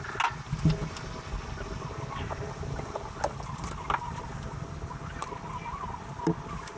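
Scattered sharp clicks and taps of bonsai wire and hand tools being worked onto a redwood's branches, the loudest about half a second in, over a faint steady hum.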